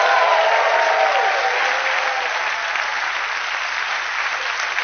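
Studio audience applauding, with cheering voices over the clapping in the first second or two, then steady clapping that eases off slightly.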